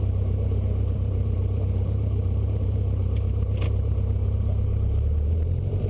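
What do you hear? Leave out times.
Cessna 152's Lycoming O-235 four-cylinder engine and propeller running at low taxi power, heard inside the cockpit.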